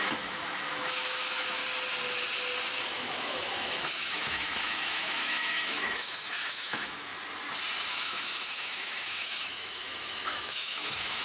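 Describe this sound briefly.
Multi-station automatic tapping machine with rotary indexing table running through its cycle.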